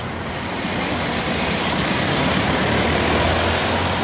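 Steady outdoor background noise: a low rumble with a soft hiss over it.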